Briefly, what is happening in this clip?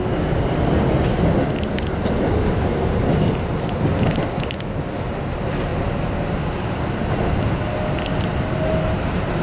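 Interior running sound of a Keikyu New 1000 series train with a Mitsubishi full-SiC VVVF inverter. The inverter and traction-motor whine rises in pitch as the train gathers speed. It sits over steady rumble from the car, with occasional sharp clacks from the wheels and track.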